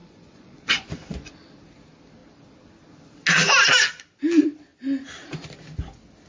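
A small child laughing in short bursts, the loudest a peal about three and a half seconds in, then a few smaller giggles.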